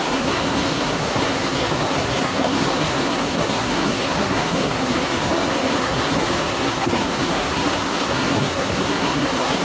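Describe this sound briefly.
Steady rush of a small stream running over rocks.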